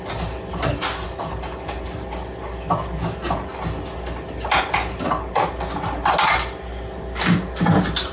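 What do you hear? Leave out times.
Light clicks and taps of hands working the T-bolts that hold a photo booth's camera box.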